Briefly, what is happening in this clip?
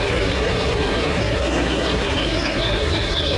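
Steady wind noise buffeting the microphone.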